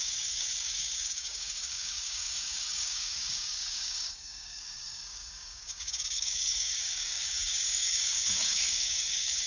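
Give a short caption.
Snake hissing.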